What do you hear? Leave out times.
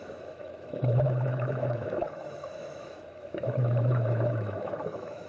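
Scuba regulator breathing heard underwater.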